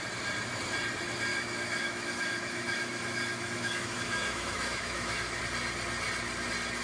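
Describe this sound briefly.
Mezger stone lathe turning a baluster while its rotating cutting wheel grinds the profile: a steady mechanical hum with high whining tones over a continuous grinding hiss.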